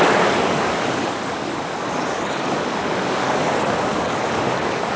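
Sea water washing and churning: a steady rushing noise, a little louder at the start and settling after a second or two.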